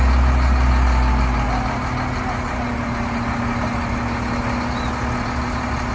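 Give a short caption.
Heavy wheel loader diesel engine running and revving up.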